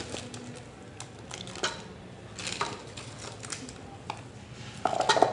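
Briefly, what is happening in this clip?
Handfuls of small red sâm đại hành bulbs (Eleutherine bulbosa) scooped in a plastic colander and dropped into an aluminium pot of fish, making irregular rustling and light clattering with a few louder bursts.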